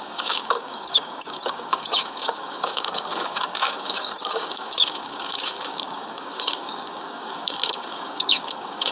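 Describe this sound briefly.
Blue tits and great tits pecking at a peanut-filled mesh feeder: irregular sharp taps and clicks of beaks and claws on the net.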